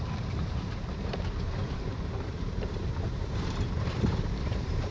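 Steady low rumble of engine and road noise inside a moving car's cabin, with a few faint ticks and one sharp knock about four seconds in.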